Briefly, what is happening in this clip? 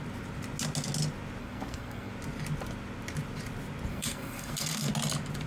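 Rigid plastic top loaders holding trading cards clicking and clacking against each other as a stack is handled and shuffled. The clicks come in irregular little clusters.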